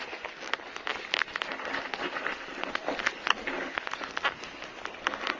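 Mountain bike tyres rolling fast over dry fallen leaves and loose gravel on a dirt trail, a steady crackle broken by many irregular sharp clicks and rattles.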